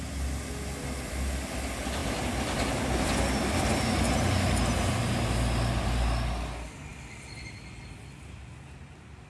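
Heavy-vehicle street traffic passing: a low engine rumble with road noise that builds to its loudest around four and a half seconds in, then drops away suddenly about six and a half seconds in to fainter street noise.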